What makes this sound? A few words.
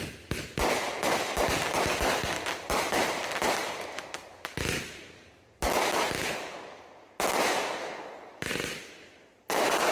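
firework cake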